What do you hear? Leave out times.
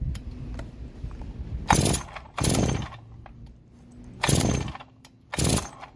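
Farmertec G366 two-stroke chainsaw being pull-started on choke.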